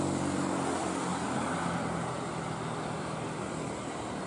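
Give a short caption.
Road traffic: a steady stream of motor scooters and cars passing on a two-lane road. Their engine notes rise and fall one after another as each vehicle goes by.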